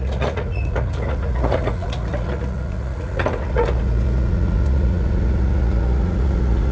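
John Deere backhoe's diesel engine running steadily while its bucket pushes soil back toward the hole, with a few knocks from clods and the bucket. The engine sound drops away near the end.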